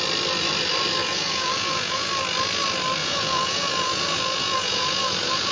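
Harbor Freight 2000 lb electric marine winch running under load as it pulls a seized tractor up onto a trailer: a steady motor and gear whine whose pitch wavers slowly up and down.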